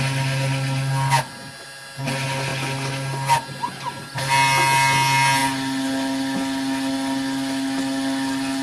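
Small desktop CNC spindle motor running steadily while an end mill cuts holes in copper-clad FR4 circuit board. The hum breaks off and restarts twice, each time with a click. Around the middle a louder, hissier cutting sound joins it for about a second.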